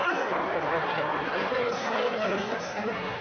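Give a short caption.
A room of people applauding.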